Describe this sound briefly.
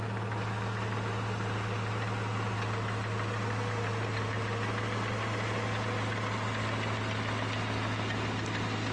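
Cat D5 bulldozer's diesel engine running steadily with a low drone.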